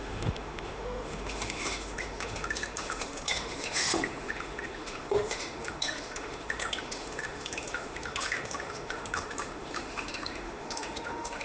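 Cooked drumstick pulp squeezed by hand in a steel colander, the juice trickling and dripping into a steel pot below in irregular small splashes. One sharper, louder tap about five seconds in.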